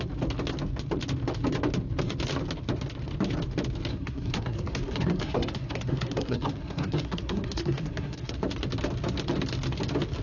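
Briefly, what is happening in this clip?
Heavy rain pelting the roof and windshield of a car, heard from inside the cabin: a dense, steady patter of countless drops.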